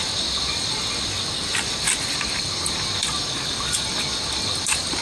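Steady high-pitched chorus of insects in the forest, with a few short, sharp clicks scattered through it.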